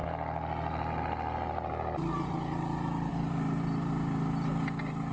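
V12 supercar engine idling steadily, a low even drone with no revving. About two seconds in, the sound cuts abruptly to a slightly higher, equally steady idle note.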